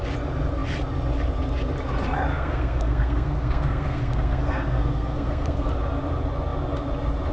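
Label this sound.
safety razor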